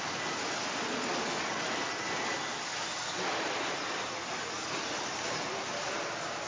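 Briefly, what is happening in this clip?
Electric 2WD short course RC trucks racing on a dirt track: a loud, steady din of many small electric motors and drivetrains whining and tyres churning the dirt, with no break.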